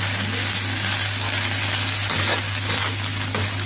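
Egg fried rice sizzling in a frying pan while a metal spatula stirs and tosses it, with a few sharper scrapes of the spatula against the pan in the second half. A steady low hum runs underneath.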